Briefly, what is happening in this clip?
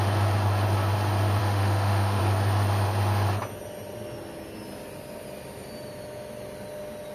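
LG Intellowasher front-loading washing machine running mid-cycle.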